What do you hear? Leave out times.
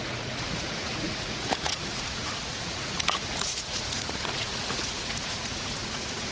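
Steady hiss of rain and running floodwater.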